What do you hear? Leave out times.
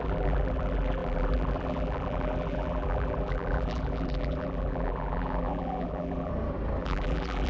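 Forklift loader's engine running steadily with a low rumble and a wavering whine. Several short cracks and crunches break through it as its tyres crush vegetables.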